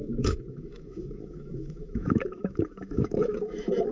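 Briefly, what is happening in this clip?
Muffled sloshing and gurgling of water heard through a camera held underwater, a dense low rumble with little treble.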